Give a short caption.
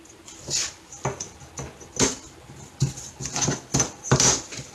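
Scattered light taps, clicks and knocks of a metal ruler and a craft knife being handled and set down on a cutting mat and a diamond-painting canvas.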